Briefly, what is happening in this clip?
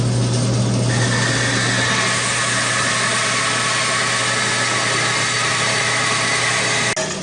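King bandsaw running and ripping a bevel along a small wooden cleat: a steady motor hum.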